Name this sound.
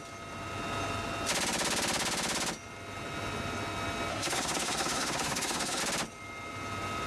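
machine gun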